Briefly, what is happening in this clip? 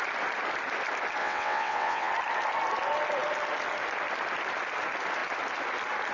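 Audience applauding steadily in a large church.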